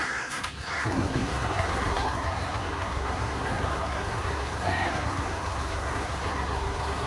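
Tractor diesel engine running steadily at idle with an even low rumble, coming in suddenly about a second in.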